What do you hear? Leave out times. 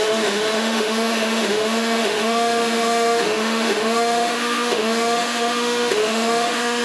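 Electric mixer grinder grinding soaked dal coarsely in its jar.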